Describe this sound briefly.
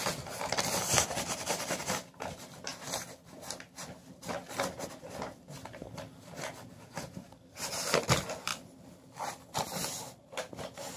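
Sheet of junk-mail paper rustling and scraping over carpet as it is waggled under a door and a cat paws at it, in bursts with short pauses.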